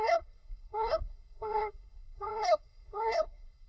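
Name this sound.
goose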